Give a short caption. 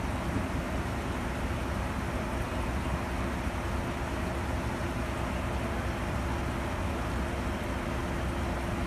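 Steady rushing noise of water circulating through a plumbed aquarium holding system, with a faint steady pump hum underneath.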